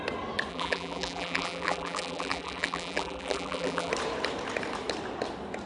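An irregular run of sharp taps and clicks, several a second, over the steady murmur of a hall.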